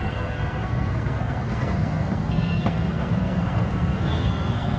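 Steady low rumble of background noise, with faint brief high tones now and then and a few light ticks.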